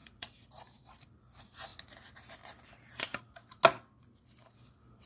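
A cardboard playing-card tuck box being opened and the deck of cards slid out and handled: light paper rustles and small clicks, with one sharp tap about three and a half seconds in.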